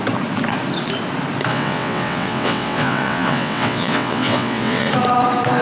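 Computer keyboard keys typed one at a time: an uneven run of faint, separate key clicks.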